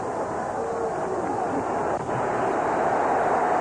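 Stadium crowd noise from a large football crowd, a steady din that grows a little louder toward the end, with a faint shout about a second in.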